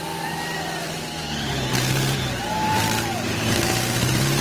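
Tractor diesel engine running steadily; its pitch drops slightly about two seconds in. Crowd voices and shouts sound over it.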